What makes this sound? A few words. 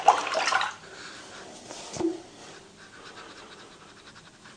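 safety razor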